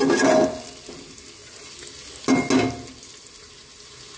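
Metal spatula stirring and scraping onions sautéing in an aluminium pressure cooker, then two sharp clanks of metal on the pot about two and a half seconds in. A faint sizzle of the frying onions goes on underneath.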